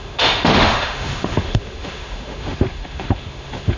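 An interior door being shut: a short rush of noise with a knock under a second in, followed by a few scattered light taps.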